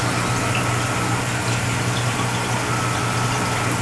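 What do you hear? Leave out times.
Steady running-water sound of a reef aquarium's circulation: water trickling and bubbling over a constant low hum from its pumps, with a few faint ticks.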